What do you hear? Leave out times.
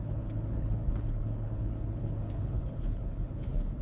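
Toyota Tacoma driving on the road: a steady engine hum and road rumble, the engine note shifting a few times as the speed changes.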